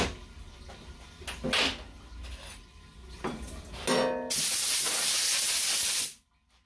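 A few light clicks, then a loud, steady hiss for about two seconds that cuts off suddenly, and a second short burst of the same hiss near the end.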